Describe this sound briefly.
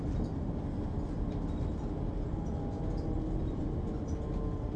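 Interior rumble of a moving city transit vehicle, steady and loud.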